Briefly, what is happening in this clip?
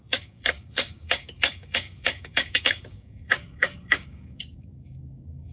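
Hammer beating on a rusted Wisconsin V4 air-cooled engine.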